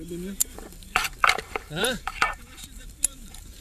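Several sharp clicks and knocks of paragliding harness gear being handled, the loudest about two and a half seconds in.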